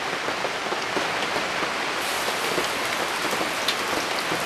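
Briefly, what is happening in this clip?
Heavy rain falling steadily on the tent.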